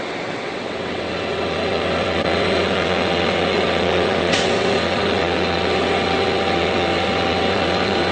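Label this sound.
crane engine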